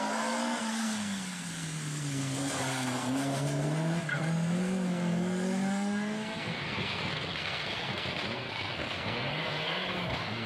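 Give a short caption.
Rally cars, among them a Mitsubishi Lancer Evolution X and older BMW 3 Series, passing one after another at stage speed. Each engine's pitch climbs and drops repeatedly as the car accelerates, lifts and changes gear.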